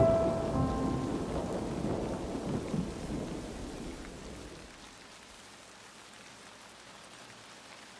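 Thunder rumbling over steady rain, the rumble dying away over about five seconds; then only the even hiss of rain, much quieter.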